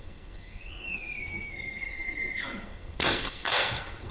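Bull elk bugling: a high whistle that rises, then slides slowly down for about two seconds and breaks to a lower note. Two loud grunts about half a second apart follow.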